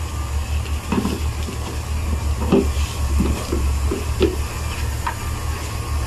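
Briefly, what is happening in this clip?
Handheld hot-air plastic welding gun blowing steadily, a low hum with hiss, while heat-welding a joint in PVC waterstop.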